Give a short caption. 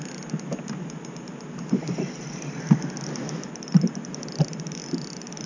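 Spinning reel being cranked to bring in a hooked fish, its gears giving a faint fine rapid ticking, with scattered short light knocks.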